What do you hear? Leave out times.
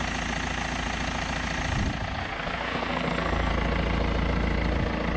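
BMW M47 two-litre four-cylinder diesel engine of an E60 520d idling steadily.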